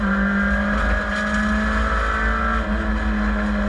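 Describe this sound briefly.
Rally car engine at full throttle, heard from inside its stripped, roll-caged cabin. The engine note climbs through the revs and drops back sharply several times as the driver shifts and brakes for corners, over a steady rumble of road and tyre noise.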